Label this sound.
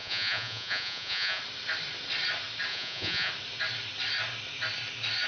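model locomotive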